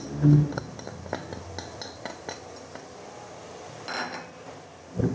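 A metal spoon clinking and tapping lightly against a metal cooking pot as ground spices are spooned in, irregular small taps with a brief louder scrape about three and a half seconds in.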